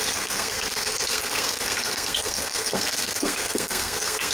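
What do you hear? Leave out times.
Semolina and vegetable patties shallow-frying in hot oil in a non-stick pan: steady sizzling with fine crackling, as they fry to light brown. A silicone spatula scrapes and taps in the pan now and then as the patties are turned.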